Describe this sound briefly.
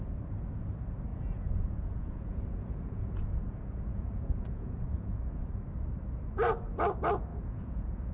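Steady low rushing noise.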